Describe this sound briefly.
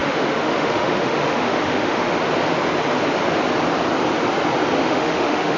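Inside an MR-73 rubber-tyred metro car running through a tunnel: a steady, loud rush of tyre and tunnel noise that holds even throughout.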